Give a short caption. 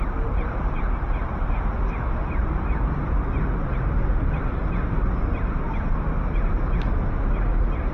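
City street traffic noise, a steady dense rumble.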